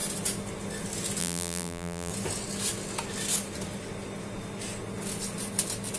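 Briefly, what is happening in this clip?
Kitchen knife peeling and cutting a vegetable by hand: faint scrapes and light ticks of the blade, with small knocks on a steel pot, over a steady low hum.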